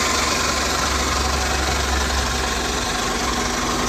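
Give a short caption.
Toyota 5S-FE 2.2-litre inline-four petrol engine idling steadily, heard up close in the open engine bay.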